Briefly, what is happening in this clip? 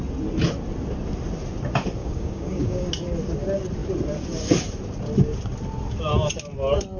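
Airliner cabin ambience.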